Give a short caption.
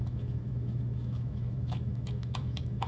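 Slime being folded and pressed by hand, making scattered small sticky clicks and pops.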